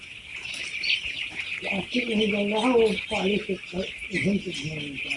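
A flock of eight-day-old chicks peeping together in a continuous high-pitched chorus of many small overlapping chirps.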